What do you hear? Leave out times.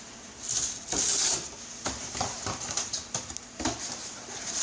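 Pizza-kitchen handling noise: an irregular string of knocks, scrapes and clatters as a pizza is handled on a stainless-steel counter and a cardboard pizza box is pulled down from a stack and opened.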